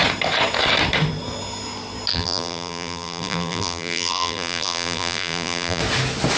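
Soft handling noise from a camera being held and operated: a cluster of small clicks and rustles, a sharper click about two seconds in, then a few softer rustles, over a faint steady hum.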